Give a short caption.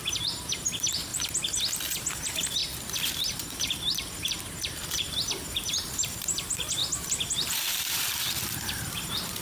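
Small birds chirping in quick runs of short high notes.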